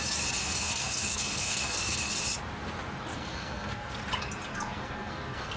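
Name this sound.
knife sharpening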